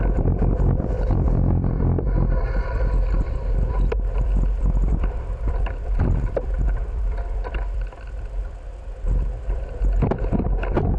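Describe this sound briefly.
Wind buffeting the microphone of a camera mounted on a moving bicycle, with steady low rumble and frequent small knocks and rattles from riding over cracked pavement and concrete path joints.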